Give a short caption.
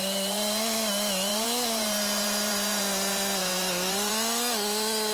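Stihl MS261C two-stroke chainsaw running at full throttle while cutting through a hickory log, its pitch dipping and recovering again and again as the chain loads up in the cut.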